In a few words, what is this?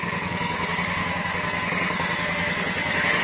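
motorcycle engine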